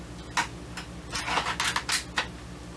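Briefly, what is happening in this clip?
Bolt of a Tokyo Marui L96 AWS spring-powered airsoft rifle being worked by hand: metal-and-plastic clicks and clacks as the action is cycled and the spring re-cocked.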